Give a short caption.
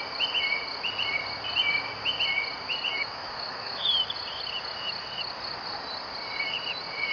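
Cricket-like chirping.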